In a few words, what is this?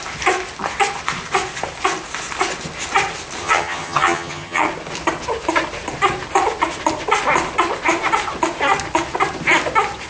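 puppies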